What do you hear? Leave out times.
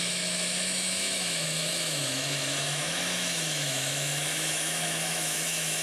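Pro stock pulling tractor's turbocharged diesel engine running flat out under load on a pull, loud and steady.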